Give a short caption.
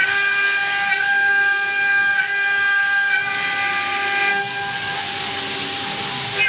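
Cimtech CNC router's spindle running at speed while its bit cuts grooves into a wood board: a steady whine with a hissing cutting noise.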